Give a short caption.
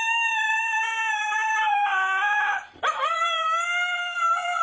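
Siberian husky howling.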